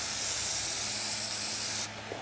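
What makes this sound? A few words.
airbrush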